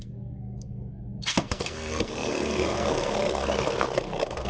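Custom 3D-printed Beyblade Burst tops launched into a plastic stadium about one and a half seconds in: a sudden clatter as they hit the floor, then a steady whirring hiss with scattered clicks as a top spins on the plastic.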